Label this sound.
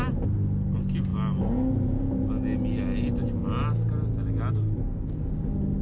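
car engine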